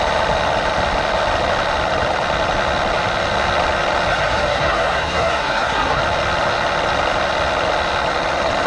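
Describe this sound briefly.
Small engine of a motorized bicycle running under way, heard close up from the bike it drives.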